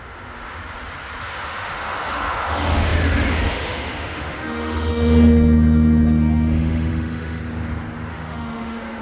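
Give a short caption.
Road traffic: several vehicles passing by one after another, each rising and falling in level.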